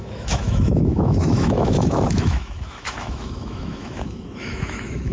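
Footsteps on gravel, with a sharp knock at the very start and a few scattered clicks.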